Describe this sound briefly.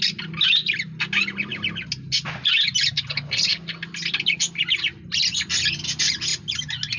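Male budgerigar warbling.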